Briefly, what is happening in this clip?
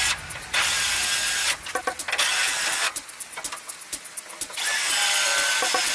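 Yellow DeWalt cordless drill with a spot weld drill bit cutting through the sheet-steel A-pillar panel, drilling holes for plug welds. It runs in about five bursts, a grinding hiss over a motor whine, with short stops and a few clicks between them.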